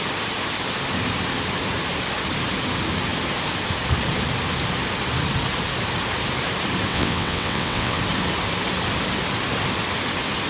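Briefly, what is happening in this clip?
Heavy thunderstorm rain falling steadily, with a few sharp close drop hits.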